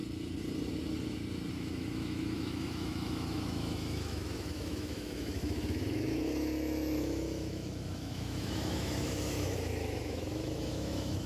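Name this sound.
ATV engine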